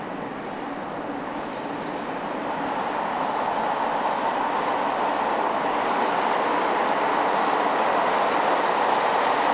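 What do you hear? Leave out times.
Steam locomotive 70000 Britannia, a BR Standard Class 7 Pacific, approaching with its train.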